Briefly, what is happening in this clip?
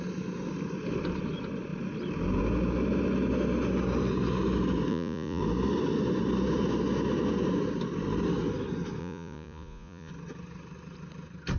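JCB 3DX backhoe loader's diesel engine working in loud surges as the machine drives through a shallow river, with its wheels churning and splashing the water.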